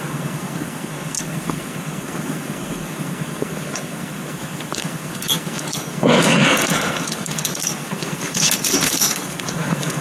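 Metallic clicks and jingling of a steel sable trap being handled, in two short clusters, the later one near the end the busiest, with a brief rustle in between.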